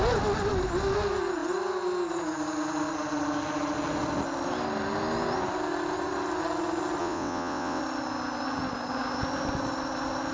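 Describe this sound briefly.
Racing quadcopter's four Cobra 2204 1960kv brushless motors spinning 6x4.5 Thug props on 3S, driven by DAL RC 12A ESCs being stress-tested on the larger props.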